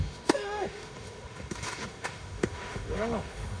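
Tennis ball struck by a racket on the serve, a sharp pop about half a second in. A few lighter pops follow as the return and rally are played, with brief voices in between.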